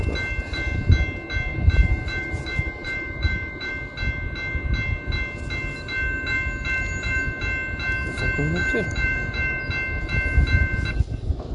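Freight train rolling past, a steady low rumble of wheels on rail, with a bell dinging about three times a second over it that stops abruptly near the end.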